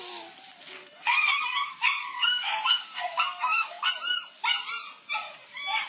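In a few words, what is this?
dog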